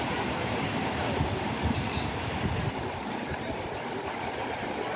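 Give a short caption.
Mountain stream rushing over granite rock cascades into a pool: a steady roar of water, with a low buffeting rumble of wind on the microphone.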